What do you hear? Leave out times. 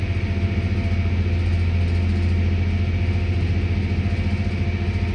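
Diesel engines of a Stadler GTW-D diesel-electric railcar running hard under heavy throttle, heard from the seat right against the power module, with the whine of its electric traction motors rising slowly as the train gathers speed.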